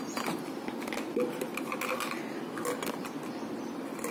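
Light clicks and taps of plastic supplement bottles and caps being handled, with one sharper knock about one and a half seconds in.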